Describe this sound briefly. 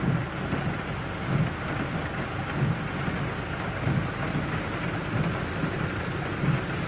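A torrent of floodwater rushing down the mountainside and across a road, a steady dense rush.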